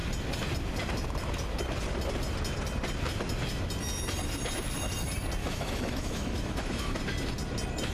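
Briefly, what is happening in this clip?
Freight train cars, covered hoppers and boxcars, rolling past close by: a steady rumble with the clickety-clack of wheels over rail joints.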